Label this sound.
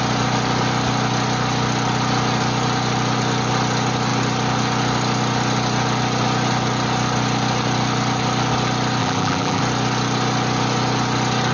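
generator engine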